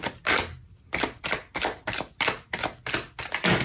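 Tarot deck being shuffled by hand, a run of short sharp card slaps about three a second, the loudest near the end as several cards spill out onto the table.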